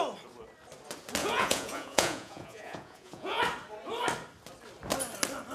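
Boxing gloves landing on focus mitts in quick combinations: sharp smacks at irregular intervals, with a flurry of three near the end.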